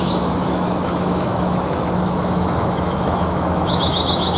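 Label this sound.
songbird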